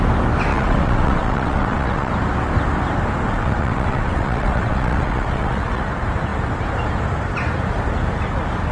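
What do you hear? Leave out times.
Outdoor ambience: a steady low rumble of wind on the microphone, faint distant voices, and a few short high chirps.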